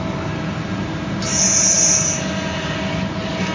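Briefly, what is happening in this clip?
110-ton CT8 CNC hydraulic press brake running with a steady hydraulic hum while sheet steel is bent.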